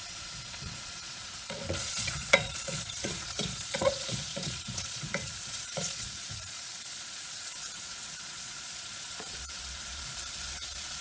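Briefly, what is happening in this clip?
Diced carrots sizzling in a hot stainless steel pot.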